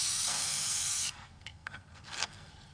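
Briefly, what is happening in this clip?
Aerosol spray paint can: a quick rattle of clicks.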